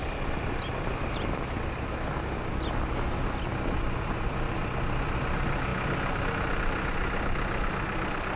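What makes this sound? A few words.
front-end loader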